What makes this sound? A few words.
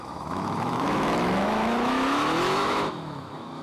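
car engine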